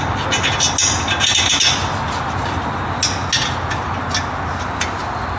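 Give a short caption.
Light metal clinks and clicks from hand work on the exhaust header of a small-block Chevrolet engine.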